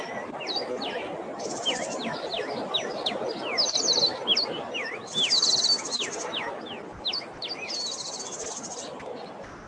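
Birds chirping in many quick notes that slide downward, with high buzzy trills about a second long every two seconds or so, over a steady background noise.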